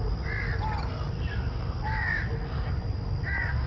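Crows cawing, three loud calls about a second and a half apart, over a steady low rumble.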